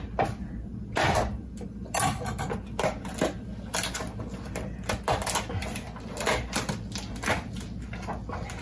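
Clear plastic tub of shaved Parmesan being prised open by hand: a run of sharp, irregular plastic clicks and crackles, about one loud snap a second with smaller ticks between, as the lid is worked loose.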